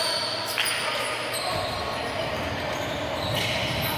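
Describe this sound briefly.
Basketball bouncing on a gym floor during a game, amid the steady chatter of many voices in a large hall.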